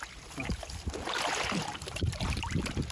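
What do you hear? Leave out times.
Small wet fish shifting and slapping in a plastic crate as it is shaken and moved by hand, with irregular knocks of the crate and splashes of water.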